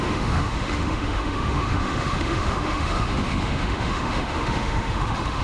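Sur-Ron electric dirt bike ridden fast along a dirt trail: a steady rush of riding noise from tyres, chain and wind, with a faint whine that wavers in pitch as the speed changes.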